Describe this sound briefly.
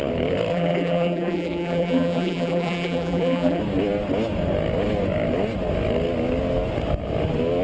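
Dirt bike engine running under way, its pitch rising and falling with the throttle, over heavy wind rumble on the microphone.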